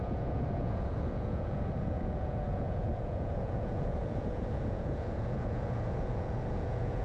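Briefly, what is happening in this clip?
Motorcycle engine running steadily under load on a climbing road, its pitch drifting gently up and down with the throttle, mixed with a heavy low rush of wind and road noise on the onboard camera.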